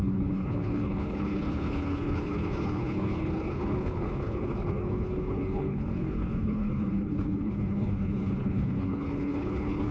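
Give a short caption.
Chevy Silverado pro race truck's engine at racing speed, heard from inside the cab: its note falls and climbs back up again and again as it lifts off and accelerates around the track, over a steady rush of wind and road noise.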